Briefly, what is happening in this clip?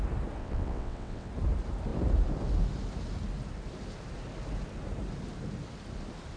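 Thunder over steady rain.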